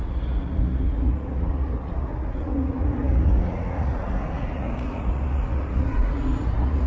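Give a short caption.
Busy street noise with a steady low rumble and a few held low tones, typical of road traffic.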